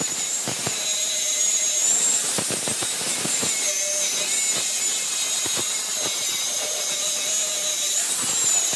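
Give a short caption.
Electric angle grinder grinding rusty sheet steel.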